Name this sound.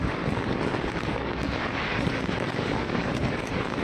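fireworks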